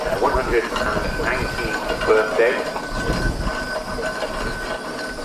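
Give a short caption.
General-purpose steam traction engine running past at slow speed, its steam engine and gearing working steadily with a hiss of steam.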